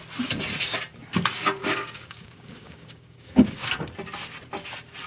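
Dirt being wiped and scraped out of a car's plastic battery box by a gloved hand with a cloth: irregular rubbing and scraping strokes, with one sharp knock about two-thirds through.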